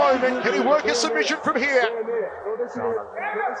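Male sports commentary from a fight broadcast, a man talking over the action.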